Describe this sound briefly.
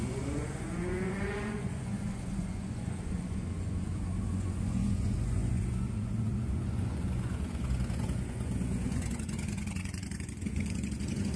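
Motorcycles riding past one after another in a slow procession, engines running and revving up and down.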